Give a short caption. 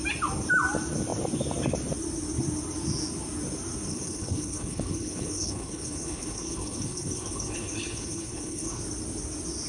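An animal's short falling calls.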